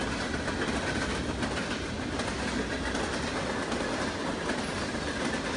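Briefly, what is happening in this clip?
Freight train of Norfolk Southern open-top hopper cars rolling past, a steady rumble with the clickety-clack of steel wheels over the rail joints.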